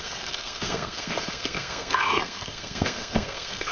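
Plastic-gloved hands tossing and mixing a big basin of shredded fruit salad: a continuous crinkling, rustling hiss with scattered soft knocks. A short higher-pitched sound comes about two seconds in and again near the end.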